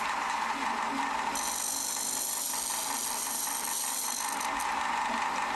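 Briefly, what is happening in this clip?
A gouge cutting a spinning glued-up padauk and mahogany bowl on a wood lathe.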